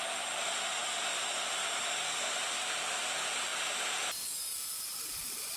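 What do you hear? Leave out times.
Band saw cutting through a steel axe head.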